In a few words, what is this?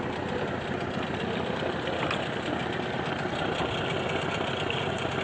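outboard motor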